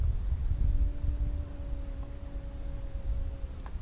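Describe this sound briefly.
A singing insect trilling steadily at a high pitch, over low rumbling.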